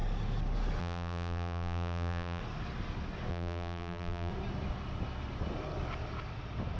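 Diesel engines of farm tractors and a semi-trailer truck running with a steady low drone under load, towing the truck out of deep mud.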